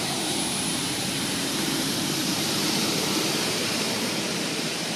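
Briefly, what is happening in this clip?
Distant engine noise passing by.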